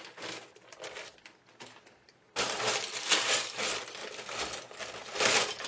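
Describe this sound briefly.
Plastic bag crinkling and loose LEGO bricks clattering as a bag of white pieces is handled and tipped into a cardboard box.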